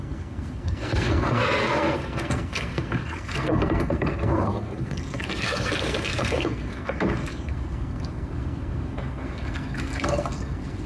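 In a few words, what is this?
water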